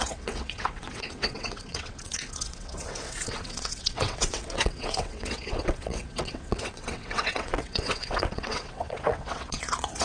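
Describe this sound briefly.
Close-miked eating sounds: biting through a whole seaweed-wrapped cheese gimbap and chewing it, with many short sticky, wet mouth clicks. The roll has no vegetables inside, so the chewing is soft rather than crisp.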